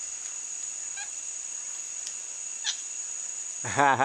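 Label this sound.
animal call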